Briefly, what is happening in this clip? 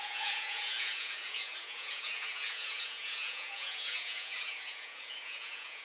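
Shards of broken drinking glasses clinking and scraping against each other as they are handled, a steady crackly rustle of many tiny clicks.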